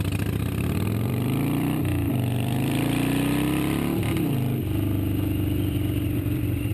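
Harley-Davidson V-twin motorcycle engine heard from the rider's seat, pulling up through the gears. The pitch rises, drops at a shift about two seconds in, rises again and drops at a second shift about four and a half seconds in, then settles to steady cruising.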